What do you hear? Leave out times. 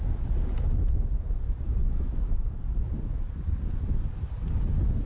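Wind buffeting the camera microphone: a loud, low rumble that rises and falls in gusts.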